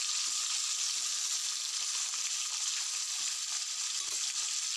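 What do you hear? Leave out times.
Pieces of common carp, rubbed with turmeric and salt, frying in hot mustard oil in a kadai: a loud, steady sizzle.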